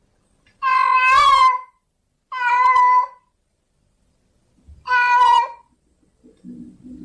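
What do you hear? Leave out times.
Male domestic cat in heat giving mating calls.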